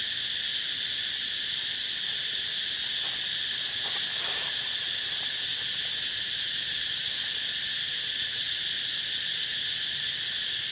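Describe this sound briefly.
A steady, unbroken chorus of insects, with a few faint short sounds now and then.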